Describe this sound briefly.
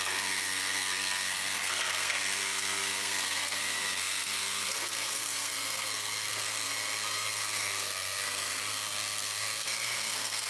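Diesel engine of a Caterpillar track loader running steadily under work.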